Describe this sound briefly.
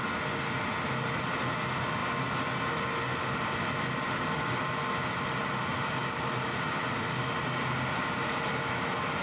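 Siphon-feed air spray gun spraying paint: a loud, unbroken rush of compressed air and atomised paint, with a steady hum of a few held tones underneath.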